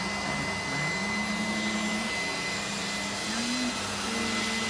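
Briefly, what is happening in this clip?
Steady motor or fan hum with a constant high whine over a low drone.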